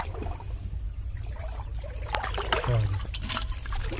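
Shallow muddy water sloshing, trickling and dripping as hands grope through it, in small irregular splashes, with a sharper splash about three and a half seconds in.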